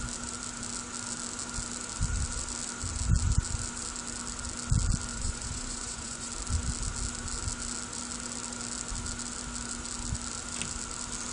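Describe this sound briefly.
Steady electrical hum with several thin constant tones over a faint hiss, broken by low bumps and rumbles from the hand-held camera being moved.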